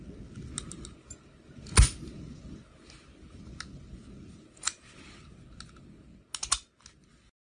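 Master 178D code-wheel combination padlock being worked with a thin pick tool: a scatter of small metal clicks and taps over faint handling rustle. The loudest is a single sharp click about one and a half seconds in, as the shackle springs open, and a quick cluster of clicks comes near the end.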